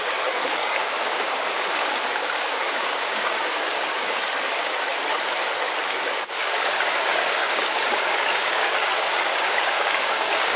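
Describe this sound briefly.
Steady rushing of a shallow stream running over rocks.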